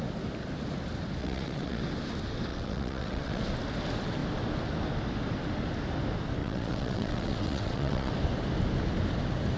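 Ocean surf washing in and breaking against a stone sea wall: a steady rushing noise that grows a little louder toward the end.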